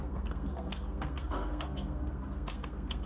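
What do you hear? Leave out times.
Close-miked eating of roast duck: biting, tearing meat off the bone and chewing, with many irregular wet clicks and smacks.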